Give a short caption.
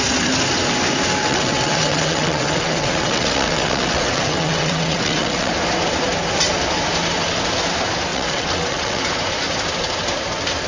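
British Rail Class 50 diesel locomotive D433, its English Electric 16-cylinder diesel engine running, drawing closer and passing at slow speed.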